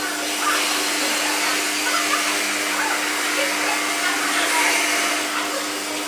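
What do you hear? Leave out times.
Steady background hiss with a low hum, over which kittens eat from a metal plate.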